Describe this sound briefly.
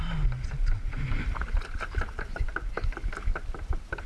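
Sea kayak paddling: water splashing and lapping against the hull with paddle strokes and a low wind rumble on the microphone.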